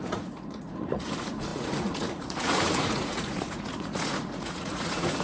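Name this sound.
plastic bag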